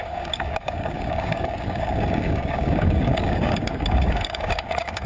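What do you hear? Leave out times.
Trek Fuel EX8 full-suspension mountain bike riding over a rough, rocky dirt singletrack, heard through a camera on the seat post: steady tyre noise on dirt with frame and chain rattle.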